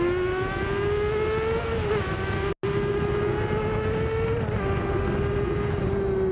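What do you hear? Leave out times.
Onboard sound of a 2004 Honda CBR600RR's inline-four engine at track speed, its revs rising and falling through the corners.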